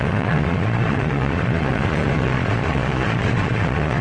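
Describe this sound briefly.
Passenger train coach running at speed: a steady rumble of wheels on the rails, heard from the open coach doorway.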